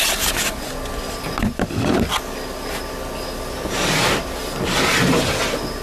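A few sharp knocks as a camera is set down, then a clear plastic storage tub slid out along a wooden shelf, making two rubbing scrapes in the second half.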